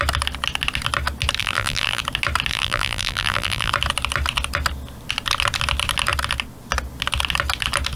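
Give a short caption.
Typing on an NK65 v2 65% mechanical keyboard with an aluminum plate and NovelKeys Cream linear switches.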